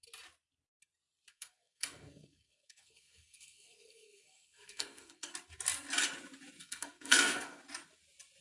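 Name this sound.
metal fittings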